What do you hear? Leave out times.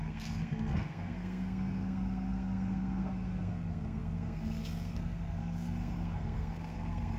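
Escorts Digmax backhoe loader's diesel engine running steadily under hydraulic load as the rear bucket digs earth and swings it over. Its pitch dips and rises with each move.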